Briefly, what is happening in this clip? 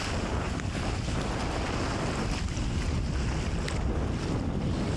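Steady wind noise on the microphone over shallow sea water sloshing and splashing as a Dogue de Bordeaux wades and swims through it.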